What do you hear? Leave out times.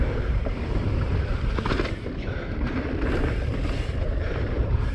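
Revel Rail 27.5 mountain bike descending a dirt trail: tyres rolling over dirt and the bike rattling, with wind buffeting the microphone.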